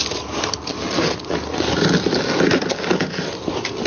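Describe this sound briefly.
Thick, fluffy freezer frost crunching, crackling and scraping as gloved hands scoop it up and squeeze it, a dense run of small crunches throughout.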